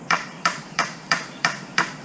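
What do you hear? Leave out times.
Birds singing in repeated short phrases.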